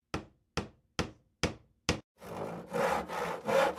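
Five sharp knocks on wood, evenly spaced a little over two a second, then about two seconds of rough rasping strokes like a saw cutting wood.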